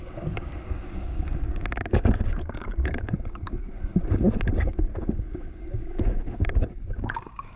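Water splashing and bubbling around an action camera held by a snorkeler, dipping in and out of the sea, with many sharp splashes and a low rumble. Near the end the splashing gives way to smooth, wavering gliding tones at several pitches that grow louder.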